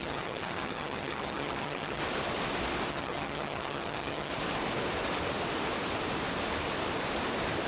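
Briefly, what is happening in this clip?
The Big Thompson River's whitewater rapids rushing over boulders: a steady, unbroken noise of churning water.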